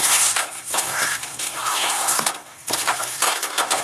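Irregular clattering, clinking and scraping of a battered aluminium ladder, which has just been crushed by a body slam.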